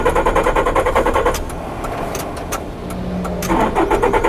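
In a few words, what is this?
car starter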